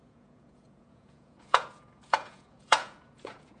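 A kitchen knife knocking against the rim of a heavy enamelled cast-iron Dutch oven to shake off minced garlic: three sharp taps about half a second apart, starting a little under two seconds in, then a fainter fourth.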